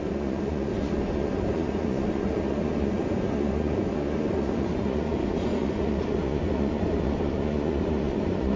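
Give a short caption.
Tram running along its rails, heard from inside the car: a steady low rumble of motors and wheels.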